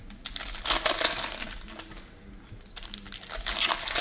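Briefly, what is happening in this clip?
Foil wrappers of 2017 Panini Prizm football card packs crinkling in several bursts as the packs are handled, opened and the cards pulled out.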